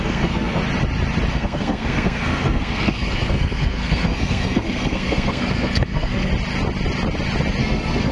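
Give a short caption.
Auto-rickshaw engine running steadily under way, heard from inside its open-sided cabin, with wind buffeting the microphone.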